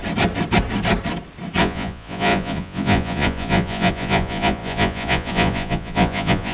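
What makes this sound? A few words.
handsaw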